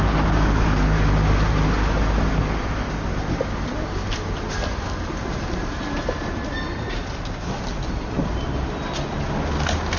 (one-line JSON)
{"title": "Rijeka, Pigeons Invasion - Rijeka, Pigeon Invasion", "date": "2010-08-01 17:35:00", "latitude": "45.33", "longitude": "14.44", "altitude": "7", "timezone": "localtime"}